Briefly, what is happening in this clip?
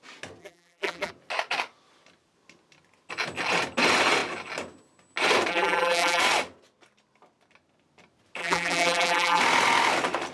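Cordless reciprocating saw cutting into a thick timber beam in several runs.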